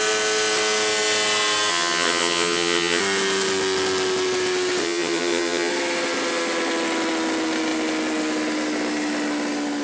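Honda 600 cc inline-four engine of a Mistral 610 Moto2 racing motorcycle running on a dyno through a LeoVince titanium exhaust, held at high revs with its pitch sliding slowly down. The sound fades out near the end.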